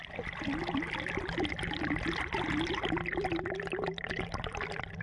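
River water splashing and gurgling right against a floating camera's microphone: a dense crackle of small splashes with a wavering gurgle. It starts suddenly at the beginning and dips briefly near the end.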